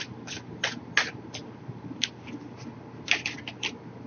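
A deck of tarot cards being shuffled by hand: a run of light, irregular card snaps, a few a second, with a quicker cluster near the end.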